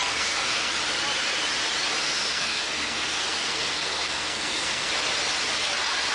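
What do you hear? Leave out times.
Several radio-controlled stock-class stadium trucks racing together on a dirt track, their motors and tyres merging into a steady high hiss.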